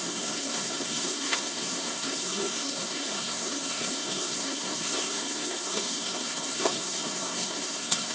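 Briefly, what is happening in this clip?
Stir-fry sizzling in a wok, a steady hiss.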